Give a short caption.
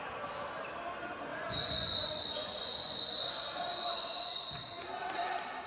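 Indoor basketball game sounds echoing in a large gym: a ball dribbling on the hardwood court, short squeaks of sneakers, and players' and spectators' voices and shouts.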